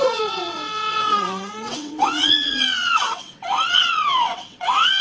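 Newborn baby crying: four loud wails, each rising and then falling in pitch, with short pauses for breath between them.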